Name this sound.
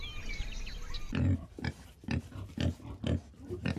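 animal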